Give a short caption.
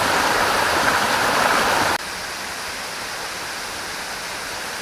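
Rushing water from a waterfall cascade.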